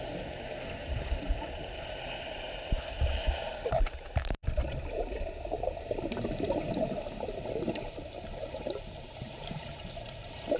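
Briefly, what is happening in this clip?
Water sloshing and gurgling around a camera held underwater, muffled, with a few sharp knocks scattered through.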